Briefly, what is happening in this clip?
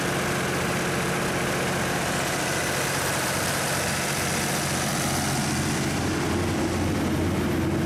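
Cummins QSB7-G7 diesel engine of a Doosan G190 generator running at steady speed under roughly 155 kW of load-bank load.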